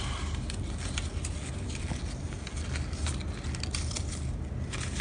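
Construction-paper loops being handled and squeezed together: faint scattered rustles and light taps, with one sharper tap about four and a half seconds in.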